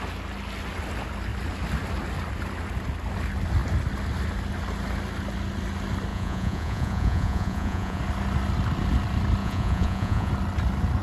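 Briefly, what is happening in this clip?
Small outboard motor running steadily, pushing a small sailboat along, with wind buffeting the microphone.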